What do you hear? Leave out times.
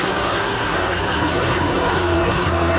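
Small remote-control net-laying boat's motor running at speed, a steady low hum with a higher drone above it, growing steadily louder as the boat approaches.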